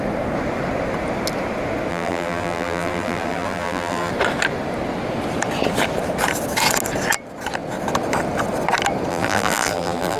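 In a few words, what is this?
camera housing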